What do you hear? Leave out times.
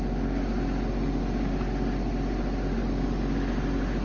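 A machine engine running steadily at a constant speed, with an even, unchanging drone.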